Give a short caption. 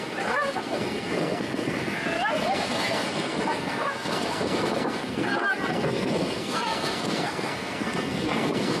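Small sea waves lapping and splashing, with wind rumbling on the microphone and faint distant voices now and then.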